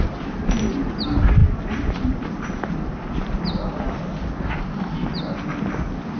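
Small birds chirping, short high calls that slide downward and repeat every second or two over steady outdoor background noise. A few low thuds of walking footsteps come through in the first two seconds.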